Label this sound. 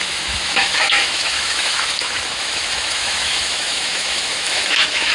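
frying oil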